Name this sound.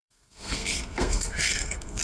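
handling noise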